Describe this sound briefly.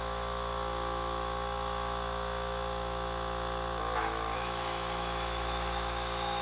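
Electric induction-motor loads running off a 24-volt inverter, with a steady hum.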